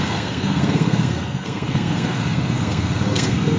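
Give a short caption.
Small motorcycle engine running at low speed close by.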